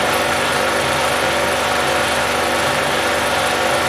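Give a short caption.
Steady mechanical whirr and hum of a 16mm film projector running, with an even hiss and no change in pace or level.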